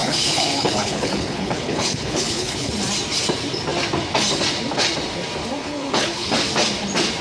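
Choshi Electric Railway train running, heard from inside the carriage: a steady rumble with the wheels clacking over rail joints, the clacks coming more often in the second half.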